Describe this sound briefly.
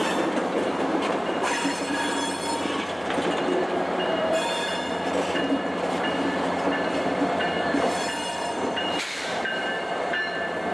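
Train passing slowly on a curve.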